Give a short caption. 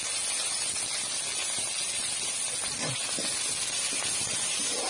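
Chopped onion and ginger frying in hot oil in an iron kadai, sizzling steadily, with a few light knocks against the pan as they are stirred.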